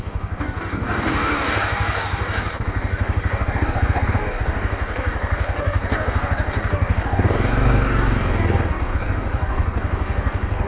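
Honda CRF250L's single-cylinder engine running at low speed with even, low firing pulses, as the bike rolls slowly along. It swells briefly louder about seven and a half seconds in.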